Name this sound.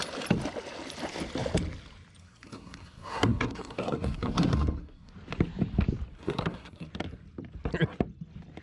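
fish splashing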